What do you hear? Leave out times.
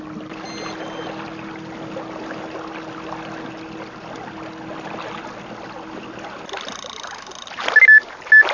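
A small electric boat motor hums steadily and faintly.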